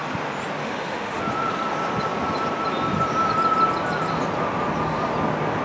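Outdoor wind ambience: a steady rush of wind with a steady high whine in the background, while a small bird repeats a very high, thin chirp about six times, a little under a second apart.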